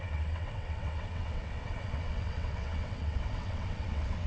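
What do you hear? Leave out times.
Diesel-electric locomotive and a train of oil tank cars rolling past: a steady low rumble that builds as the locomotive comes nearest and stays strong, with thin high whines drifting slowly up in pitch.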